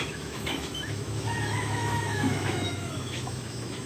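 A rooster crows once, one long call starting about one and a half seconds in and falling away at its end, over a steady low hum.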